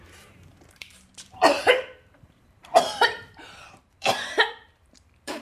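A woman retching and gagging: four heaves about a second apart, the first three each in two quick pulses.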